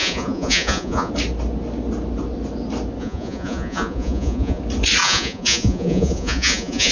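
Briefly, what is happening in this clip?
Diamond-painting drill pen picking up and pressing resin drills onto the canvas.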